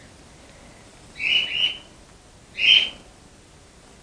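Grey-headed flying-fox giving three short high calls while being handled: two close together about one and a half seconds in, then a third a second later.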